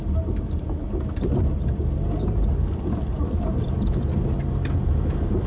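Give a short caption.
A car driving slowly over a rough, rocky dirt road, heard from inside the cabin: a steady low rumble of engine and tyres with frequent small knocks and rattles as it jolts over the stones.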